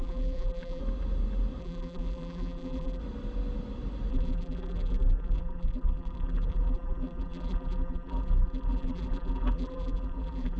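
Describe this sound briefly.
Airflow rushing over a G103 Twin Astir glider's canopy, heard in the cockpit as a steady noise with a low rumble.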